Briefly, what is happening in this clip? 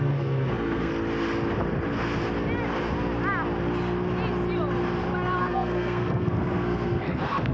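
A motorboat's engine running under way, with wind on the microphone and water rushing past the hull.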